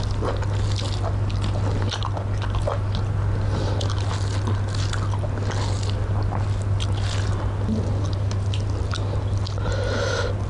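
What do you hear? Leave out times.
Close-up eating sounds of two people eating rice and fish curry by hand: chewing and lip-smacking with many short irregular clicks, over a steady low hum.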